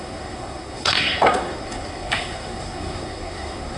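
Snooker cue striking the cue ball about a second in, followed shortly by another sharp click of ball on ball. A fainter knock comes just after two seconds.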